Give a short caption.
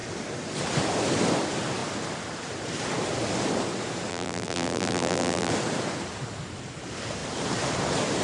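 Stormy sea.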